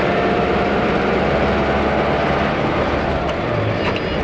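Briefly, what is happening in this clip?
Engine and road noise of a moving vehicle heard from inside it.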